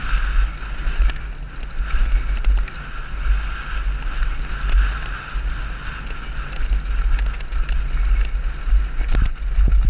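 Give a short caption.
Mountain bike rattling down a rough dirt trail at speed, with wind buffeting the microphone and sharp knocks and clatters as it hits roots and rocks.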